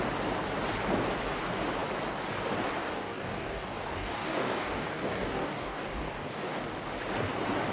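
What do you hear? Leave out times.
Calm sea washing onto the shore.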